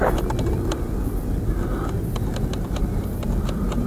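Wind buffeting the microphone in an open field, a steady low rumble, with scattered light clicks and ticks throughout.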